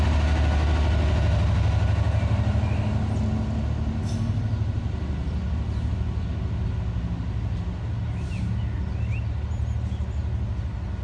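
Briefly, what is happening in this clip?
GBRF Class 66 diesel locomotive (turbocharged two-stroke V12) working hard as it pulls a heavy engineering train away.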